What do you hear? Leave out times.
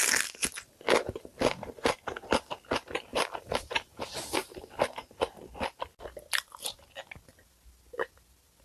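A person chewing steak close to the microphone: wet mouth clicks and smacks in uneven runs, with a couple of short pauses.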